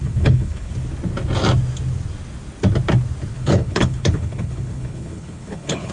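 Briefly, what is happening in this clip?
Needle-nose pliers squeezing and bending the metal tabs of a car-stereo mounting bracket against a plastic dash opening: irregular sharp clicks and knocks of metal on metal and plastic, with hand-handling noise.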